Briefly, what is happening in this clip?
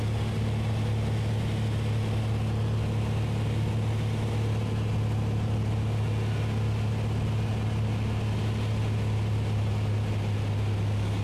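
Beechcraft Bonanza V35's six-cylinder piston engine and propeller droning steadily on final approach, heard inside the cockpit as a loud, deep, even hum.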